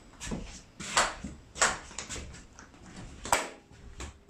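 A series of irregular knocks and clicks in a small room, the sharpest about one, one and a half and three seconds in.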